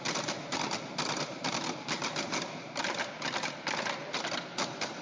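Group of drummers beating drumsticks on wooden stools in a fast, busy rhythm: a dense run of sharp wooden clicks and knocks, several a second.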